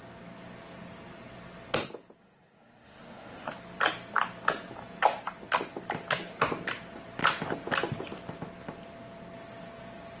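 Slime clicking and popping as fingers poke and press into it in a bowl: a run of sharp, irregular pops, about three a second, from about four seconds in, thinning out near nine seconds, after a single sharp click about two seconds in. A steady low hum runs underneath.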